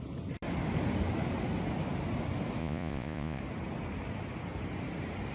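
Steady rush of small surf waves washing over sand at the water's edge. It starts after a sudden break about half a second in.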